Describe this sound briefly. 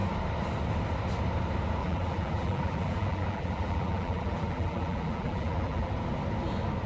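Tyne and Wear Metrocar running along the track, heard from inside the passenger saloon: a steady rumble of wheels on rail with a faint steady whine above it.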